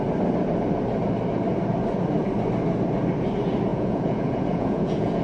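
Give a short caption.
LRT Line 2 train running along the track, heard from inside the passenger car: a steady noise of wheels on rail, with a steady hum running through it.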